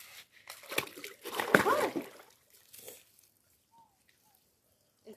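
Water sloshing and splashing in a shallow stream, with crunching of dry leaves and a few knocks, as someone wades in; a short vocal sound about one and a half seconds in is the loudest moment, and the second half is mostly quiet.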